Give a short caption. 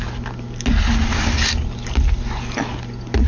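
Close-miked eating: chewing and mouth sounds, with a metal spoon clicking and scraping on a paper plate of rice and curry at irregular moments. A steady low hum runs underneath.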